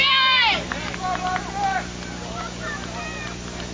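A loud, drawn-out shout in the first second, then fainter scattered calls.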